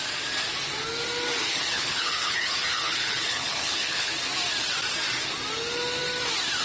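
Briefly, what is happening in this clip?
Handheld electric coconut scraper running, its stainless steel dome cutter grating the white meat out of a coconut shell half: a steady whirring and scraping, with the motor's whine wavering up and down in pitch.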